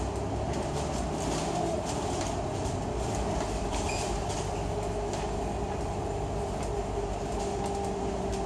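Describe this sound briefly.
Citybus bus on the move, heard from inside.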